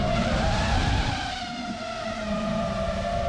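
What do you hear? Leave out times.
FPV racing quadcopter's motors and propellers whining steadily, the pitch wandering with the throttle.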